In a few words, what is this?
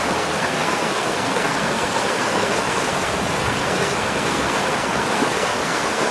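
stream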